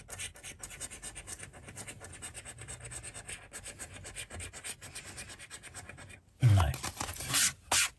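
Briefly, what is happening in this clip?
A coin scratching the latex panels off a paper scratchcard: faint, rapid scraping strokes.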